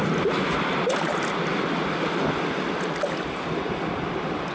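Steady wash of surf on a sandy beach, with a few short faint clicks.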